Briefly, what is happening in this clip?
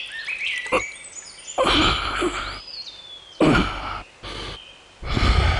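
Birds chirping and calling.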